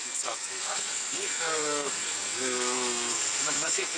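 Steady rushing, machine-like noise with a thin high whine, and a voice speaking a few drawn-out syllables in the middle.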